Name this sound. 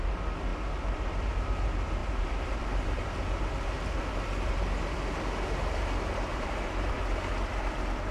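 water noise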